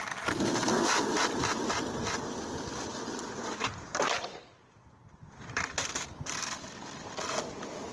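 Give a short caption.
Skateboard wheels rolling on asphalt.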